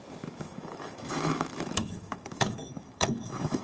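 Crunching and then about three sharp knocks, roughly half a second apart, as a hatchet is handled and tapped at a frozen pile of snow and ice, just before chopping begins.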